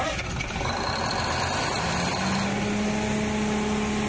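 A ship's emergency generator diesel engine starting. A noisy burst of cranking and firing comes first, then the engine note rises and settles into a steady run about two and a half seconds in.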